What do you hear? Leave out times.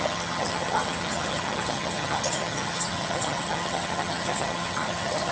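Small drips and trickling water in a turtle tank.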